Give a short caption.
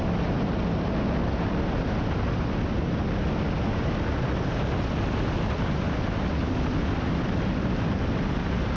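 High-performance powerboat running fast on open water: a loud, steady rush of engine noise mixed with wind over the microphone.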